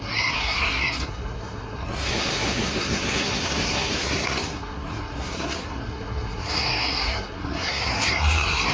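Electric hydraulic pump of a 1/18 Kabolite K961 RC hydraulic excavator running as the boom and arm move. Its whine rises and falls in pitch several times as the sticks are worked. There is a short low knock near the end.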